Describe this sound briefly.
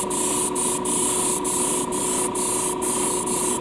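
Airbrush hissing as it sprays paint onto a small diecast car body.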